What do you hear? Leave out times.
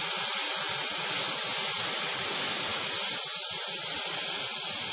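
Steam locomotive letting off steam: a loud, steady hiss that starts abruptly and runs on unbroken.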